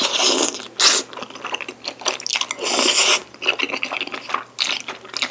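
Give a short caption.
Close-miked wet chewing and eating of saucy black-bean-sauce tteokbokki with wide glass noodles.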